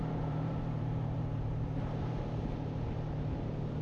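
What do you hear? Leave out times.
Outboard motor of a small boat running steadily while underway, its even engine hum over a constant noisy rush.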